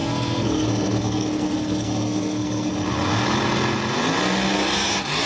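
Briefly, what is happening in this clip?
Drag race car engines at the starting line, held loud at a steady high pitch.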